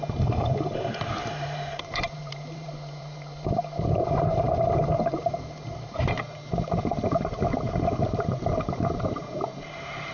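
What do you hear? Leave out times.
Scuba diver breathing through a regulator underwater.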